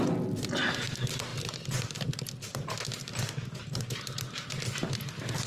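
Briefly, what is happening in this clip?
Wood fire burning in a wood stove, crackling and popping with many irregular sharp snaps.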